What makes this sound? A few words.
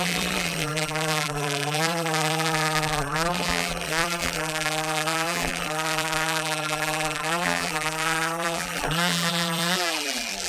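chainsaw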